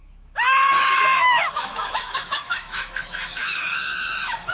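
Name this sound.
cry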